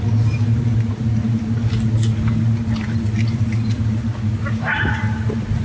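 A steady low droning hum, one held pitch with overtones, that eases off near the end, with faint scattered clicks and a short higher-pitched sound about four and a half seconds in.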